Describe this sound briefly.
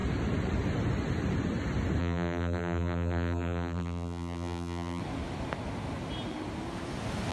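Swollen, muddy river in flood rushing over broken concrete: a steady roar of turbulent floodwater.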